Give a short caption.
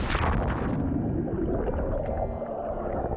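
Heavy rain hissing.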